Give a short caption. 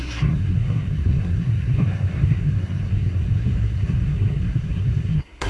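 A boat's engine drones steadily in the cabin.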